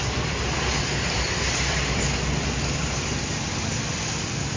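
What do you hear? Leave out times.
Steady low rumble of motor vehicle noise, like road traffic or a running engine, with no sudden sounds standing out.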